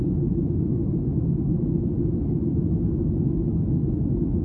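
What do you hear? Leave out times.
Steady low rumble inside the cabin of a Boeing 737-800 in flight, from its CFM56-7B26 turbofan engines and the airflow over the fuselage.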